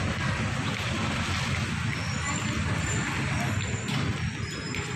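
Street ambience: a steady low rumble of motor vehicle traffic and engines, with a few faint clicks.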